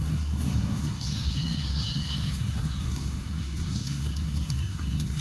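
Hand smearing and pressing wet masala paste onto the skin of a whole fish: soft squelches and small sticky clicks over a steady low rumble.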